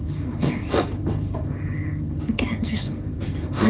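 Fine-tipped pen scratching on paper in several short strokes as small shapes are drawn in, over a low steady hum.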